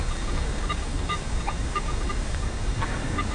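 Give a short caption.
A shovel digging into lawn soil.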